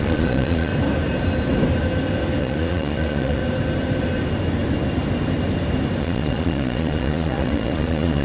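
Steady interior noise of a Mumbai Metro MRS-1 car, with faint steady high tones over it; two of the tones fade out about halfway through.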